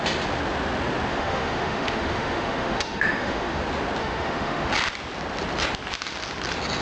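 Steady background hiss broken by a few sharp clinks and knocks, one of them ringing briefly about three seconds in.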